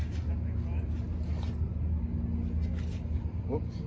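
Steady low mechanical hum of a running engine, unchanging throughout.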